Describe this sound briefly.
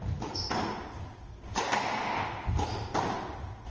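Squash rally.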